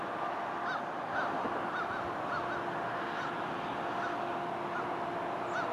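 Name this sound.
geese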